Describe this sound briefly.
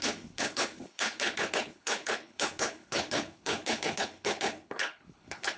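Hammer striking a wooden rail down onto the ends of the slats of a pine frame.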